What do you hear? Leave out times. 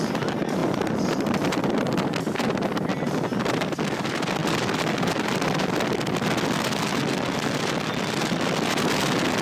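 Heavy wind rush on the microphone over motorcycle engine and road noise, riding at speed beside a Harley-Davidson cruiser. It is loud and steady.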